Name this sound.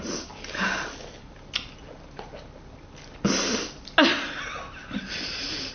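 noodle slurping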